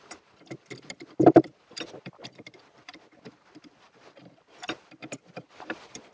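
Bent steel rods clicking and clinking against each other and against a metal jig in a vise as they are slotted in one by one, in irregular light taps. A louder clank comes about one and a half seconds in.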